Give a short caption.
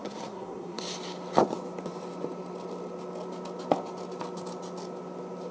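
Scissors cutting a square of paper-plate card, rounding off its corners: faint, scattered snips and paper rustles, over a steady low hum.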